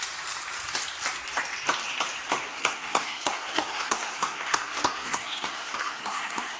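Hands clapping close by, about three claps a second, over a steady patter of scattered clapping from neighbours at their windows.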